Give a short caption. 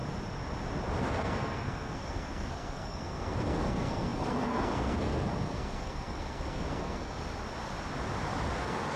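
Steady rush of road traffic passing close by on a bridge roadway, swelling again and again as single vehicles go by.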